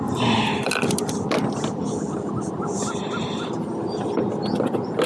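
Strong wind buffeting the microphone, with a few sharp knocks and clicks of something being handled, about a second in, at one and a half seconds, and twice near the end.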